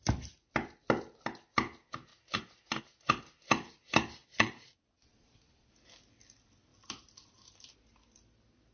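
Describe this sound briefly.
Kitchen knife cutting through a baked cheese-topped chicken and rice casserole in a ceramic dish.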